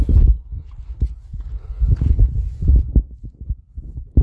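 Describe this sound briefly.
Low rumbling with irregular thumps from wind buffeting the phone's microphone, with a few faint bird chirps.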